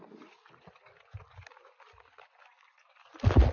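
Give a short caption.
A pony nosing at a phone held against its face: fur brushing and muzzle bumping the microphone.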